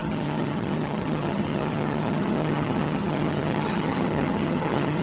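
Steady loud background noise, a rumble and hiss with a constant low hum, unbroken and without distinct events.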